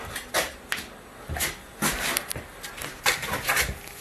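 Scattered light knocks, low thumps and rustling from movement and handling of a handheld camera, at uneven intervals.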